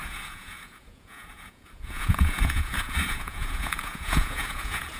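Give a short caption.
Handling noise from a GoPro strapped to a dog's back: steady rubbing and rustling of the mount against fur and harness as the dog moves, with scattered dull knocks.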